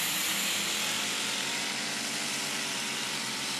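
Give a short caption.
Pulling tractor's engine running hard, loud and steady, its pitch holding with only slight shifts.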